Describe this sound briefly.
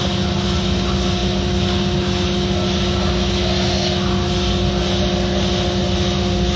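Automatic soft-cloth car wash running: a steady machine hum over a constant hiss of water spray, as foam-soaked cloth strips sweep across a car.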